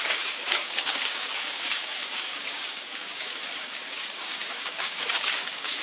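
Steady outdoor background hiss with faint, scattered rustles and ticks.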